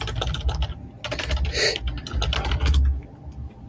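Typing on a computer keyboard: a quick run of key clicks that thins out near the end.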